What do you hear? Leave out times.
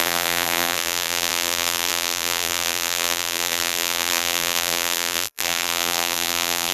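Steady rain falling, a continuous hiss with scattered drops ticking on surfaces.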